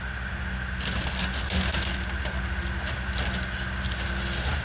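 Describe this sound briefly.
A John Deere compact excavator runs steadily with a constant high whine while it crushes the wooden framing and siding of a mobile home. The crushing comes in scattered bursts of cracking and splintering.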